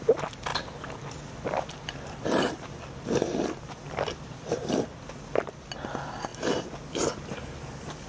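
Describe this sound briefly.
Udon noodles being slurped from a bowl of broth and chewed, in a run of short, irregular slurps.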